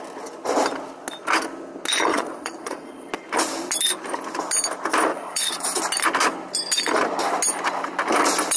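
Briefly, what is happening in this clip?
Scrap metal handled by hand off a trailer: irregular clanks, bangs and rattles of sheet metal and appliance housings being pulled, shoved and dropped, with a steady low hum underneath.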